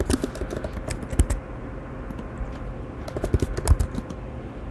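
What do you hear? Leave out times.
Typing on a computer keyboard.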